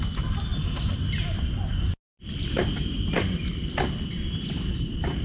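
Insects droning in a steady high tone over a low rumble, with scattered short clicks and ticks. The sound cuts out completely for a split second about halfway through.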